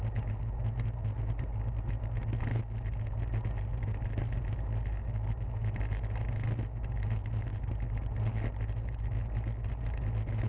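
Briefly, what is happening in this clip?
Bicycle riding over a brick-paved street, heard through a handlebar-mounted GoPro Hero 4: a loud, steady low rumble with constant small rattling knocks from the bumpy pavers.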